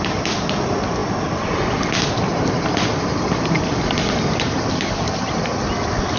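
Knife cutting a raw trout fillet on a wooden cutting board, with irregular faint clicks and ticks as the blade works, over a steady faint hiss.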